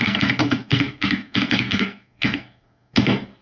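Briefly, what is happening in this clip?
Computer keyboard being typed on.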